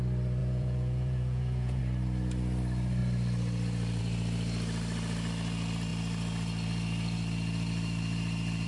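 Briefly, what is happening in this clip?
Mazdaspeed 6's turbocharged 2.3-litre four-cylinder idling steadily, with a faint high whine over it. It has just been started after its carbon-clogged EGR valve was cleaned out.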